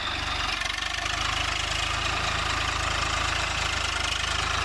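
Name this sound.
tractor engine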